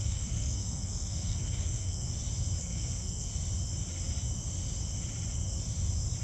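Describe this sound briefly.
Night-time chorus of crickets: a steady high-pitched trilling.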